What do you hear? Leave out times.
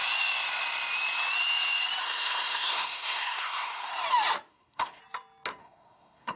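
Corded circular saw cutting through the thin sheet-metal top of a boat fuel tank.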